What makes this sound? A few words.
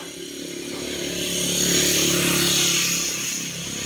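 vehicle engine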